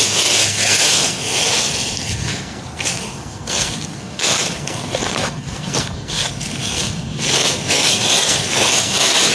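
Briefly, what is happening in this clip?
Dry fallen leaves rustling and crunching in irregular bursts as they are scooped up and walked through, with footsteps in the leaves.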